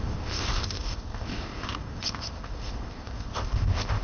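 Rustling of clothing and scattered light clicks and clinks of climbing hardware such as carabiners as gear is handled at a belay, with a small cluster of clicks near the end.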